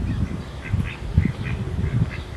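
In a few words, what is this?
grebe chick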